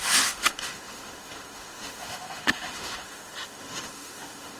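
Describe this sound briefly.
Camera handling noise.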